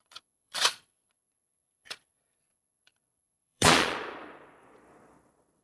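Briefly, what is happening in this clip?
A Winchester 12-gauge shotgun firing a Remington Express shell of number four shot.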